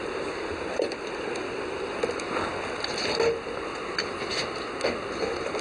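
Metal cookware and tongs being handled over a wood fire: several sharp clinks and knocks, the loudest about a second in and again midway, over a steady hiss.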